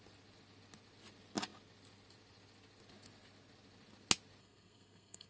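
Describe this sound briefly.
Small LEGO plastic pieces clicking as they are pressed and snapped together by hand: a few sharp separate clicks.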